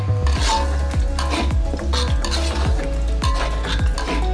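Chili paste sizzling in hot oil in a wok while a metal spatula stirs it, scraping against the pan in repeated strokes.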